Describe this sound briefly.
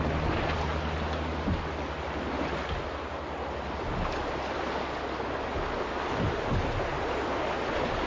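Rushing water of a shallow river rapid around a canoe running through it, with a steady low wind rumble on the microphone and a few short knocks.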